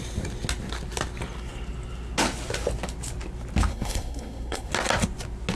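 Cards and a sealed cardboard hobby box being handled on a table: scattered light taps and clicks, a dull thump a little before three and a half seconds in, and a quick cluster of clicks about four and a half seconds in.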